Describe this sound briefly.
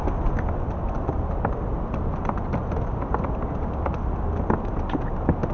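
Rock pigeons pecking seed from a plastic feeding dish.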